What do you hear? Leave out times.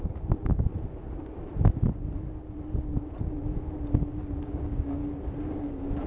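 Wind buffeting the microphone and the rumble of a bicycle's knobby tyre rolling on asphalt, broken by short knocks and rattles from bumps in the road.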